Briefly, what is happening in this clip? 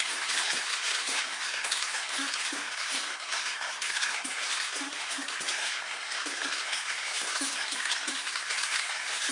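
Marbles rolling and clattering through a large plastic marble run: a steady stream of clicks and rattles as they roll along translucent plastic tracks, spirals and tubes.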